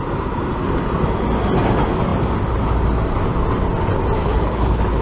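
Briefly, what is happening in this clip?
Alstom Citadis 403 tram approaching on a curve.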